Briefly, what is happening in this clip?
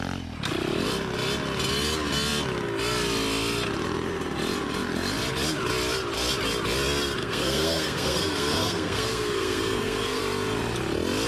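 Small motorcycle engine running off-road, revving up and down unevenly so its pitch keeps rising and falling.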